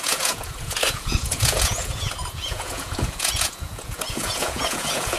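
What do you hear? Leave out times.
Giant otters splashing and scuffling in shallow water, a series of short noisy splashes with a few brief high squeaks, over an uneven low rumble.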